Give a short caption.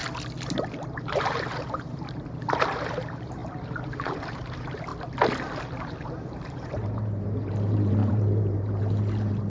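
Bare feet wading through shallow lake water at the shore, about five splashing steps.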